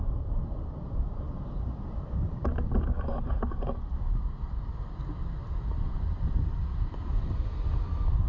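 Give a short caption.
Longboard wheels rolling over pavement.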